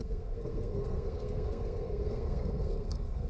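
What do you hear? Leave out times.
Steady rumble of wind and tyre noise on a racing road bike's action-camera microphone at race speed.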